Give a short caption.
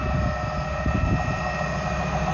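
Diesel freight locomotive approaching with a train of wagons, its engine sound growing steadily louder, with a steady whine over a deepening rumble.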